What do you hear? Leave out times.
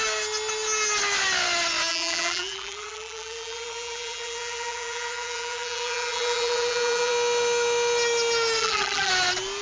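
Dremel rotary tool with a cutoff wheel running at a steady high whine and cutting the centre post off a stove knob.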